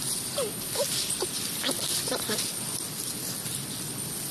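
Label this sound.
animal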